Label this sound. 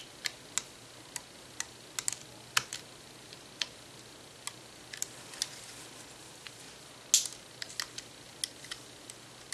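bracelet loom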